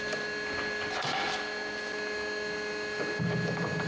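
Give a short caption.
Steady hum of workshop machinery, with scattered knocks and clicks from setting up a test piece.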